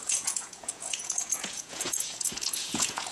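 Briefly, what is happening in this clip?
Large black dog playing rough with a person on a couch.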